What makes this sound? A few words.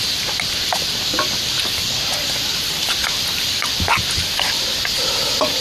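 eating utensils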